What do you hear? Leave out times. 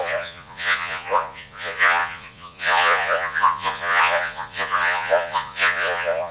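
Water splashing and sloshing in irregular surges.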